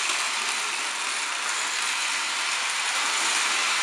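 Postwar Lionel 2025 steam locomotive and its freight cars running around three-rail O-gauge tin-plate track on DC power, with a steady whirring and clatter of motor gears and wheels on the rails.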